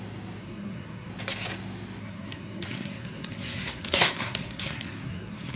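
Crinkling and rustling of plastic-wrapped cake slices and gloved hands against a paper cake box as the slices are packed in. The rustles come in short bursts, the loudest about three and a half seconds in, over a steady low hum.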